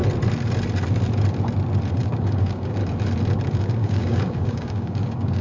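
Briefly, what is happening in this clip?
Car driving at steady speed, heard from inside the cabin.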